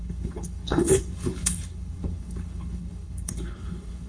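A person gulping a drink from a can: a few swallows and wet mouth clicks, the loudest about a second in, over a low steady hum.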